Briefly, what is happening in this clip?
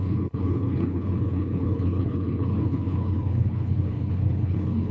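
Case IH tractor's diesel engine running steadily under load while pulling a disc harrow through clover, heard from the cab as a constant low drone.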